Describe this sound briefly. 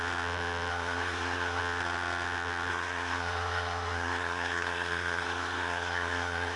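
Single-engine piston airplane's engine and propeller running steadily, heard from inside the cockpit, with no change in pitch.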